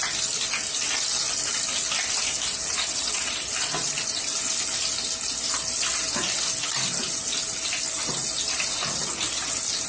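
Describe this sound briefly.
Banana batter fritters (bolinhos de chuva) deep-frying in hot oil in an aluminium pot: a steady, high hiss full of fine crackles. A few louder clicks stand out.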